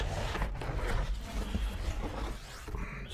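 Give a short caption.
Close-miked chewing of Domino's pizza: wet mouth clicks and smacks at an irregular pace.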